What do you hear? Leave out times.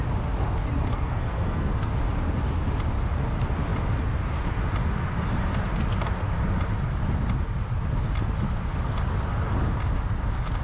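Steady road and engine noise of a moving car, heard from inside, with a deep even rumble and no change in speed.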